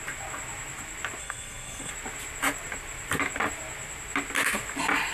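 A HyperX memory stick being pushed into a motherboard RAM slot: a run of sharp plastic clicks and knocks in the second half, the loudest two near the end, as the stick seats and the slot's latches snap shut.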